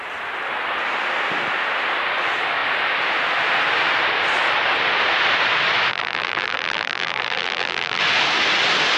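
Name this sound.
jet engine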